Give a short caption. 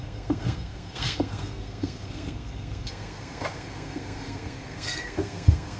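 Heavy Chinese cleaver chopping marinated meat on a cutting board: sharp knocks in quick runs, with short pauses between runs.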